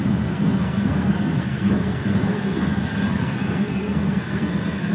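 Passenger train running steadily along the track, heard from on board: a continuous low rumble and hum with faint steady higher tones.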